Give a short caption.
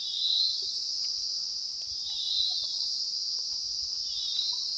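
Forest insects shrilling steadily and high.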